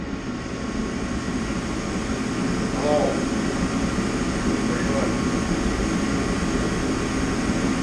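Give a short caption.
A steady mechanical hum, even and unchanging, with a few faint snatches of distant talk.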